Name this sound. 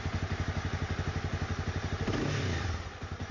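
motorcycle engine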